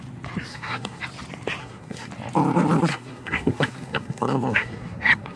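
A small shaggy dog tugging at a toy in its mouth, growling in short irregular bursts, loudest about two and a half seconds in.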